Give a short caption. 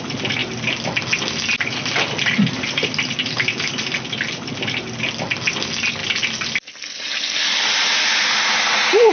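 Meat pasties frying in hot oil in a cast-iron kazan.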